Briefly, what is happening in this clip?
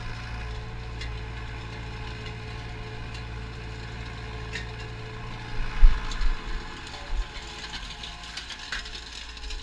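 Pronar 82SA tractor's diesel engine running under way as it pulls a cultivator through tilled soil, with metallic rattling and scattered sharp clicks.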